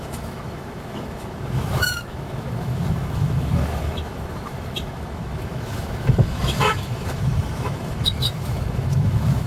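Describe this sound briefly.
A steady low background rumble.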